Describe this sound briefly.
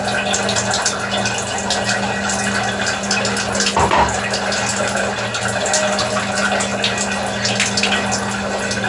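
Water splashing and dripping as a person bathes.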